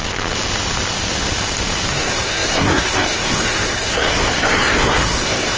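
Loud steady hiss and low hum from a poor-quality microphone, with brief stretches of indistinct speech about two and a half seconds in and again about three and a half to four and a half seconds in.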